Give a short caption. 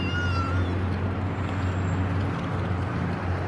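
Steady street traffic noise with a low hum.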